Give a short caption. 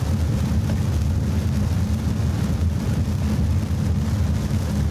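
Steady low rumble of a Toyota car driving on a rain-soaked road, heard from inside the cabin, with heavy rain on the car and the hiss of tyres on the wet surface.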